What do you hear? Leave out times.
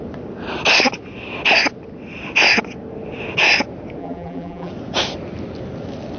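A run of sneezes.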